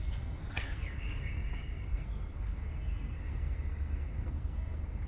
Berlin: Vermessungspunkt Maybachufer / Bürknerstraße - Klangvermessung Kreuzkölln ::: 12.07.2012 ::: 04:09